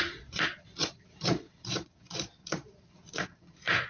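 Kitchen knife chopping green chillies on a cutting board, sharp knocks at about two a second.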